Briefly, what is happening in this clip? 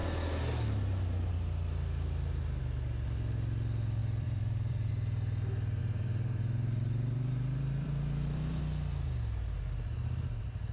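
Polaris ATV engine running steadily while riding.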